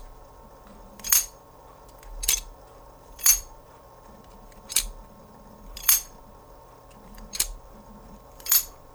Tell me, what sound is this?
Sound effects > Objects / House appliances
A tiny metal door opening and closing.